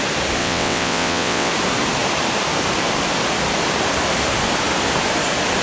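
Steady, even rushing noise, like running water, with a couple of low thumps right at the start.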